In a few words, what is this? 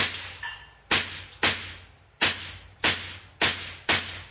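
rifle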